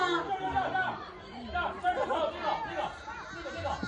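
Overlapping voices of several people talking at once in a large hall, louder at the start and softer from about a second in.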